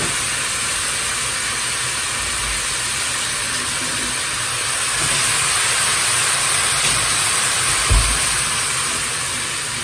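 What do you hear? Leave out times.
Cubed pork sizzling steadily in sesame oil in a stainless steel pan, salted and giving off its juices.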